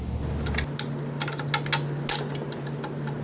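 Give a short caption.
Scattered metallic clicks and taps of a hand tool working the plug out of the lower oil-priming port on an engine block, irregular rather than a steady ratchet rhythm.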